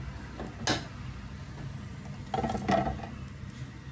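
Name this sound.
frying pan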